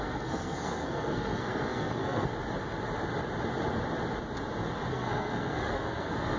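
Inside an Acura rolling slowly down a gravel road: a steady rumble of tyres on loose gravel, with the engine running low underneath.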